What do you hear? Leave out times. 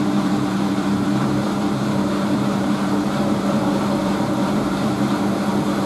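Siemens Siwamat IQ 716 front-loading washing machine running: a steady motor hum with a higher whine above it that wavers slightly in pitch.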